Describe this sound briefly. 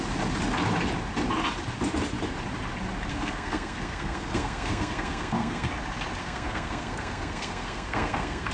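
Komatsu crawler bulldozer at work.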